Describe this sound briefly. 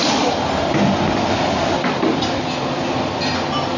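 Food sizzling and hissing loudly in a wok over a high flame, with a metal ladle clanking and scraping against the wok.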